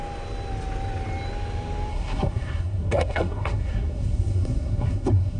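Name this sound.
electric motor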